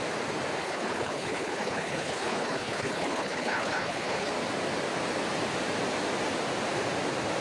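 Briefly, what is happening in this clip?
Steady wash of sea water and wind, an even noise with no rhythm.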